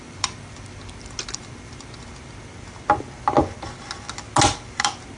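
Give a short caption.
Steel wrench prying stuck PLA 3D prints off a 3D printer's bed: scattered sharp clicks and taps of metal and plastic, with short scrapes as the parts are worked loose.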